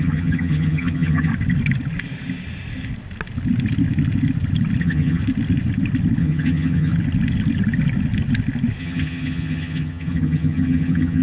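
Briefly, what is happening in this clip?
Scuba diver breathing through a regulator, heard underwater.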